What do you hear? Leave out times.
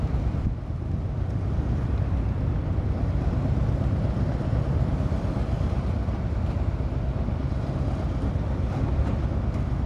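Steady low rumble of vehicles driving slowly past on a city street, among them cars towing parade floats, with wind buffeting the microphone.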